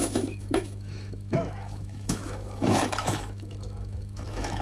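A pile of coins clinking as they are tipped from a cloth bag and handled on a table: a string of separate metallic clinks.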